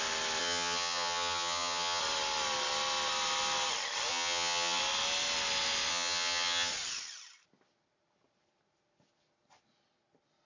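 Corded Ryobi jigsaw cutting through plywood, running steadily at full speed with a brief dip about halfway, then stopping abruptly about two-thirds of the way in. A few faint clicks follow.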